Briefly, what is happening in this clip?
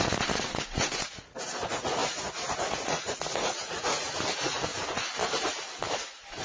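Diwali firework burning and spraying sparks.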